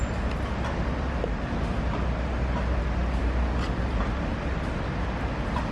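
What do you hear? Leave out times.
Steady low background noise throughout, with a few light clicks and taps as a screwdriver and plastic trim tool work the mirror cap's retaining clips loose.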